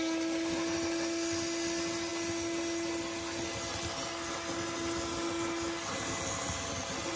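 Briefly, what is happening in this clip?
A small 5-gallon shop vac running steadily with its hose held to an RV fresh-water tank's drain pipe, sucking out the remaining water.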